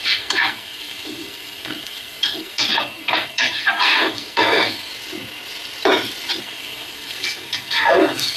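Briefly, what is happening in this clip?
A spatula scrapes and knocks against a non-stick frying pan in short strokes as chopped onion, tomato, green chilli and ginger are stirred in oil.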